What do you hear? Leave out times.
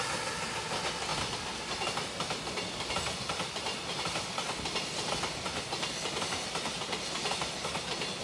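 Freight train hauled by a JR Freight EF210 electric locomotive rolling past, with a train of container flat wagons: a steady rumble with the wheels clacking over the rail joints.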